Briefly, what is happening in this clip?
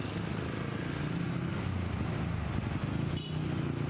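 Busy road traffic: the steady hum of passing cars and motorbikes, with voices in the background.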